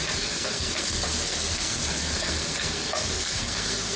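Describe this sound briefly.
Shredded chicken sizzling quietly in an uncovered skillet, drying out, while a spatula chops and stirs it, with scattered light taps of the spatula against the pan.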